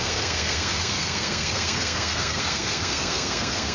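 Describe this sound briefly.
CSX coal train's hopper cars rolling past close by: steady, loud rumble and clatter of steel wheels on the rails.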